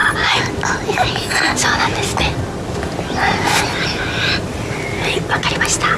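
Soft whispering and quiet voice sounds in short, broken bits.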